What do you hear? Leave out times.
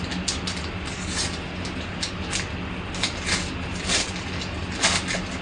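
Foil wrapper of a trading-card pack being handled and torn open: irregular crinkling with scattered sharp crackles, over a faint steady hum.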